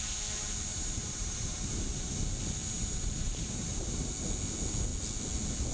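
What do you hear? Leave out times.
E-flite Blade mCP X micro RC helicopter with an HP05 brushless main motor, heard from its own onboard camera: a steady high motor whine over the drone of the rotor.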